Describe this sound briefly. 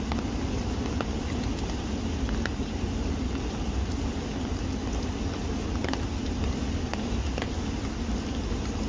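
Steady rush of the River Jadro flowing, with scattered, irregular ticks of raindrops falling on leaves.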